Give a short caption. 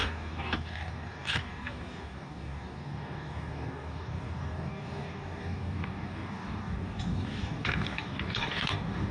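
Sharp metallic clicks and clanks of aluminium horse-trailer door latches and hardware being handled.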